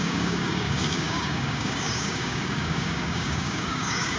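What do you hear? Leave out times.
Steady low rumble throughout.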